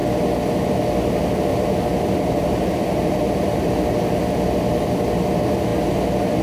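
A steady mechanical hum over an even hiss, unchanging throughout.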